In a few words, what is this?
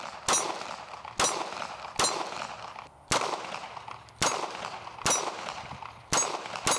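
pistol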